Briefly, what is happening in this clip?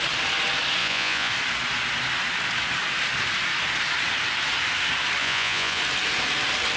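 HO scale model trains running on track laid on a wooden floor: a steady rushing rattle of metal wheels on the rails with a faint motor whine.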